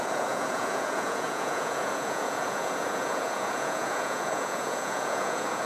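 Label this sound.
blowtorch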